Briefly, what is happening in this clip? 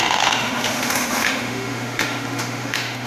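Electric drum-type drain cleaning machine running with a steady motor hum, its coiled cable scraping and rattling.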